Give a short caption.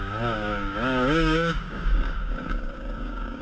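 Enduro motorcycle engine revving up and down in repeated bursts as the rider opens and shuts the throttle on a dirt trail, heard from a helmet-mounted camera with a heavy low rumble underneath. A few sharp knocks come from the bumpy ground.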